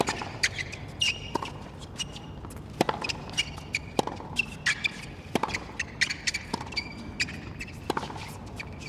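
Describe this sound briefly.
A long tennis rally on a hard court.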